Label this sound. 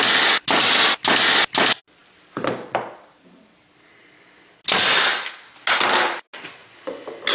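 power tool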